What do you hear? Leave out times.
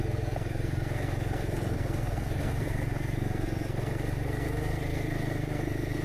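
Royal Enfield Guerrilla 450 single-cylinder engine running under way on a rough lane, heard with road and riding noise.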